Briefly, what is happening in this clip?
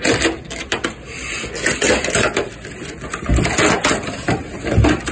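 Cardboard and plastic packaging of a trading-card box being torn open by hand: a run of irregular ripping and crackling noises.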